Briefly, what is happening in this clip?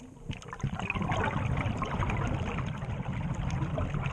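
Scuba diver's exhaled air bubbling out of the regulator, heard underwater, in long crackling bursts broken by short lulls between breaths.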